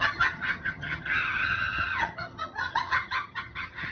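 A young man laughing hard in rapid bursts, with a long high-pitched squeal of laughter about a second in.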